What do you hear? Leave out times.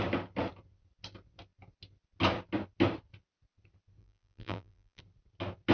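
Silicone spatula scraping and pushing crumbled paneer around a pan as it is roasted, in irregular strokes.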